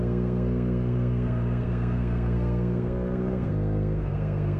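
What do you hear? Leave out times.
1999 Suzuki SV650S's 90-degree V-twin with an Akrapovic full exhaust system, heard from the rider's seat under way. The revs climb and drop several times through gear changes and throttle on and off.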